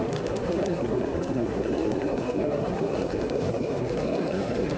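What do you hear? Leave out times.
Steady wind rush over the microphone of a 2007 Triumph Sprint ST 1050 riding at an even speed on a wet road, with its three-cylinder engine blended underneath.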